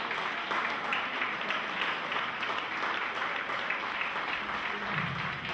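Applause from a crowd, many hands clapping steadily.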